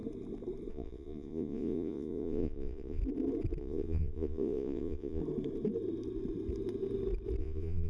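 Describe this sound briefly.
Muffled underwater sound: a low, rumbling wash of moving water with almost nothing in the higher pitches.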